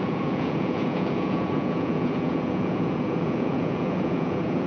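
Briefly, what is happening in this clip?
Jet airliner engines heard from inside the passenger cabin during the climb after take-off.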